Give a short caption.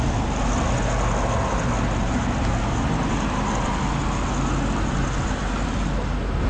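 Diesel pump nozzle filling a truck's fuel tank: a steady rush of fuel running into the tank, with a low steady hum underneath.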